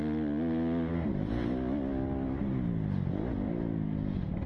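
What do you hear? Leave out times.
Motocross dirt bike engine revving hard and falling off again and again as the rider accelerates, shifts and rolls off through the track's turns and jumps, heard close up from on the bike.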